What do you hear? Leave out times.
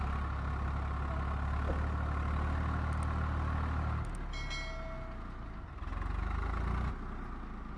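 Swaraj 744 FE tractor's three-cylinder diesel engine running under load as the tractor struggles bogged down in mud, its note changing in level and pitch several times.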